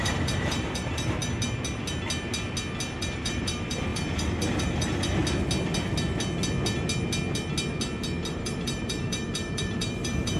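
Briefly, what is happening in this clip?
Railroad cars rolling slowly past, their wheels running on the rails, while a grade-crossing signal bell rings steadily with a fast, even beat.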